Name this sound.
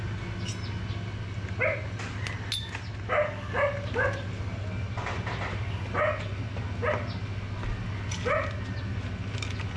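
dog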